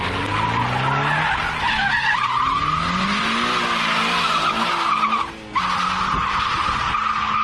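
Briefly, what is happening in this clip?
Freshly rebuilt Subaru FA20 flat-four engine revving hard, climbing in pitch, falling back and climbing again, while the tyres squeal through a long skid.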